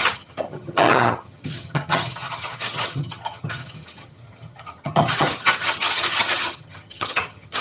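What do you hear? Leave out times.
Plastic packaging bags crinkling and rustling as a small router and its bagged cables are handled, with light clicks and knocks of items set down on a mat.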